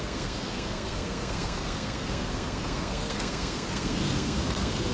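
Steady low rumble of wind on the microphone mixed with water running below a dam, with a couple of faint clicks in the second half.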